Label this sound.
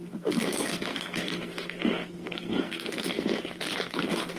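cookie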